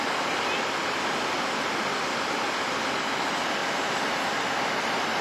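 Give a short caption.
Fire engines and their hose lines running at a house fire, heard as a steady rushing noise.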